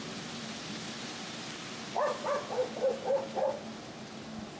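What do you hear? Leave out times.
Steady outdoor hiss with short, sharp animal calls in quick runs.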